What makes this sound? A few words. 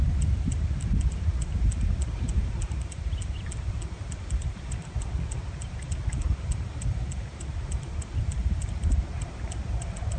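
ticking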